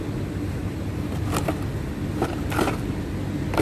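Steady low hum of a shop interior, with five short clicks or rustles spread over the last two and a half seconds, the loudest near the end.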